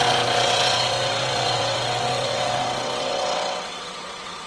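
Vertical milling machine cutting a flat on a shaft held in a dividing head: a steady cutting noise with a wavering whine. The cutting noise drops off about four seconds in as the cut ends, leaving the spindle running with a quieter hum.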